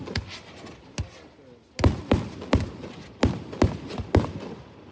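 Aerial firework shells bursting: a bang at the start and another about a second in, then a quick run of about eight bangs over the next three seconds.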